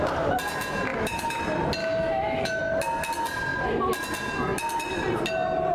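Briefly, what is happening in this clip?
Junk percussion: drumsticks beating a quick run of strikes on upturned plastic buckets and on metal pots and mixing bowls, the metal ringing on after many of the hits.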